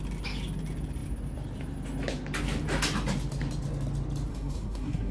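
Steady low hum, then from about halfway a quick, irregular run of clicks and taps: a small terrier's claws pattering on a hard floor.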